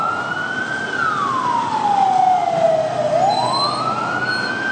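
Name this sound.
siren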